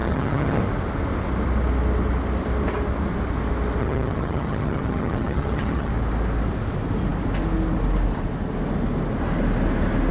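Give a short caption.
Volvo F12 truck's six-cylinder diesel engine running as it manoeuvres with a drawbar trailer.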